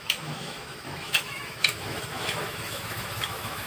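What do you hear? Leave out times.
Puffed rice (muri) crackling as it is mixed by hand on a banana leaf and crunched in chewing.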